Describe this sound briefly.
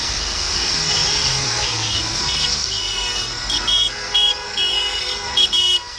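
Cars driving past on a wet road.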